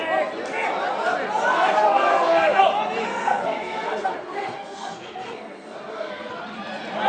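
Football spectators' voices: several people talking and calling out at once, overlapping chatter that swells about one to three seconds in.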